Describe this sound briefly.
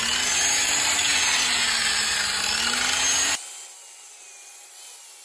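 Corded angle grinder running and grinding at a rib on a Honda B20B aluminium engine block, notching it to clear a turbo.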